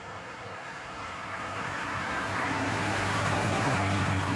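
1958 Dodge Regal Lancer with its 350 cubic-inch V8 driving past. The engine note and road noise grow louder as it approaches, peak as it passes close about three and a half seconds in, then begin to fade.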